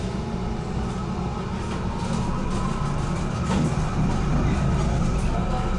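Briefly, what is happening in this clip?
GTL8 tram running along the track, heard from inside the car: wheel and rail rumble with a faint electric motor whine rising in pitch as it gathers speed.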